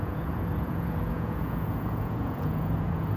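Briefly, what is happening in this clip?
Steady outdoor background noise: an even hiss with a faint wavering low hum of distant traffic.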